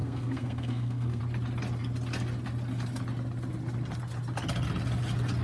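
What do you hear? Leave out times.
Garage door opener running steadily as it closes the door, a low, even motor hum.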